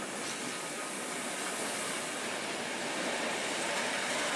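An electric locomotive hauling an intercity passenger train approaches, its wheel-on-rail noise growing steadily louder as it nears, most sharply near the end. The locomotive is a Newag Griffin (EU160).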